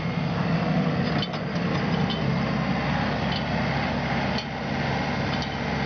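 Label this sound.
diesel engine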